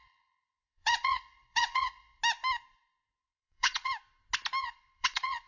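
Squeaky-toy squeaks that go with presses on an alpaca's nose: seven quick clusters, the first four in pairs and the last three in threes. Each squeak is short and high and bends up and down in pitch, with dead silence between the clusters.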